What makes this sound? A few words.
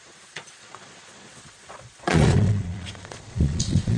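van door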